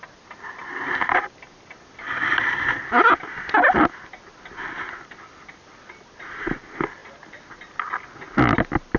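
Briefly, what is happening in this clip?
Water sounds picked up by a submerged action camera.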